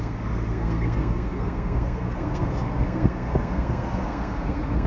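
A car driving on a hill road, heard from inside the car: steady engine hum and road rumble.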